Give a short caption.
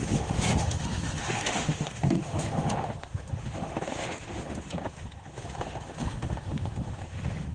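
Wind buffeting the microphone on a small outrigger boat at sea, with a rough, gusty low rumble and sea water washing against the hull.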